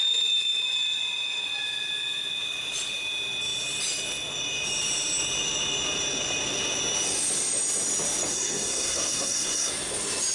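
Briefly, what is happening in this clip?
Freight train cars rolling past on a curve, their wheels squealing in several high, wavering tones over the rumble of the cars.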